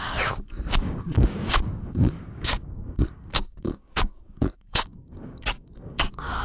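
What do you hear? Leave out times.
Chewing and mouth sounds, heard close up: a steady run of sharp clicks and smacks.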